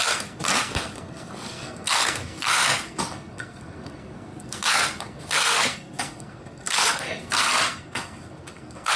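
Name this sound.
packing tape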